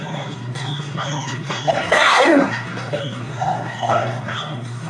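Pet dog whining in short, high whines, with one louder yelp about two seconds in.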